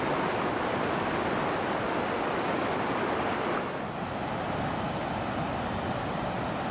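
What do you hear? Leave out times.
Flash-flood water rushing and churning over boulders in a normally dry stream bed, a steady heavy rush of water.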